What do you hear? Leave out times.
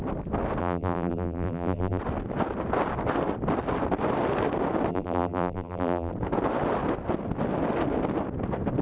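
Loud wind noise buffeting the microphone of a camera carried on a moving mountain bike. Frequent short knocks and rattles come through from riding over a bumpy dirt and gravel track.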